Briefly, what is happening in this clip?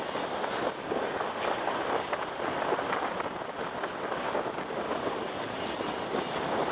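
Outdoor wind noise on the microphone: a steady rushing with irregular gusts.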